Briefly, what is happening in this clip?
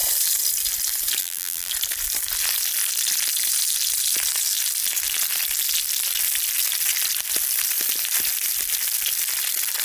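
Brook trout frying in a pan, sizzling steadily with a fine crackle.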